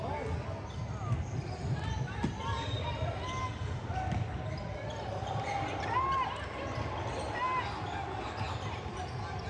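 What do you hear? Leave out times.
Basketball game on a hardwood gym floor: a ball bouncing as it is dribbled, and many short sneaker squeaks as players cut and stop. Background voices echo in the large gym.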